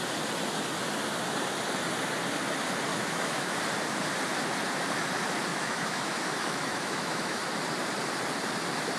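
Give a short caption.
River water rushing over rocks in whitewater rapids below a waterfall: a steady, full rushing noise.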